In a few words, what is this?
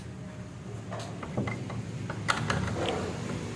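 knock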